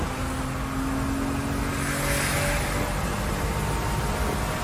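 Inside the cabin of a BMW E34 at highway speed: steady engine hum under tyre and road noise.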